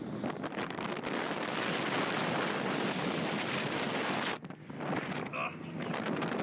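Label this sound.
motorboat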